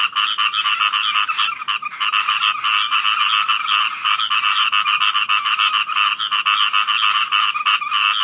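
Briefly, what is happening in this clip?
A dense chorus of many frogs calling at once: rapid pulsed calls overlapping into one continuous, unbroken din.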